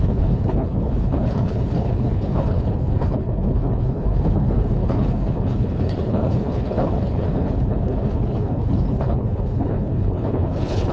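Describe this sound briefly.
Diesel multiple unit running at speed along the track: a steady low rumble with scattered faint clicks from the wheels.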